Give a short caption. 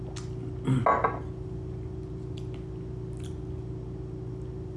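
A drinking glass set down on a kitchen counter.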